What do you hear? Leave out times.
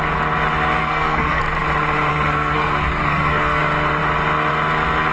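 A 250 cc sport motorcycle's engine running at steady road speed, heard from a camera mounted on the bike, with a loud rush of wind over the microphone.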